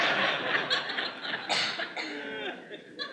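A congregation laughing, loudest at first and dying away over about three seconds.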